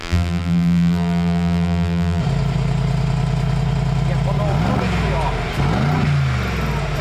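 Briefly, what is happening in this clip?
Mercedes-AMG G63's twin-turbo V8 started up.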